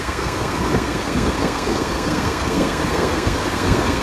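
KTM Duke 250 ridden at highway speed: a steady rush of wind over the microphone mixed with the running of its single-cylinder engine.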